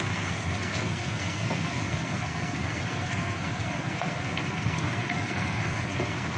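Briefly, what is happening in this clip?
Chicken in sweet soy chilli sauce sizzling and bubbling in a wok, a steady even hiss.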